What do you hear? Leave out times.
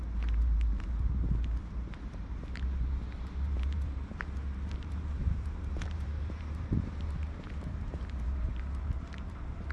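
Footsteps on a paved path, a string of short light clicks, over a steady low rumble of outdoor ambience.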